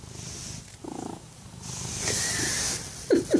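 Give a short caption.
Domestic cat purring softly in slow, repeating cycles.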